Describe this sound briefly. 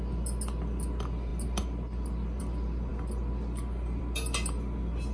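Metal spoon stirring dry flour and ground peanut powder in a glass bowl, scraping and clinking against the glass now and then.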